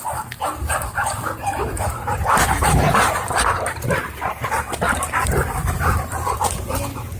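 Dogs play-fighting, growling and barking, loudest about two and a half seconds in.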